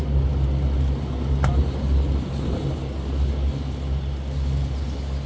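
A vehicle engine idling, a steady low hum, with a single short click about one and a half seconds in.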